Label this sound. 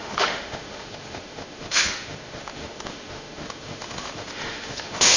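body movement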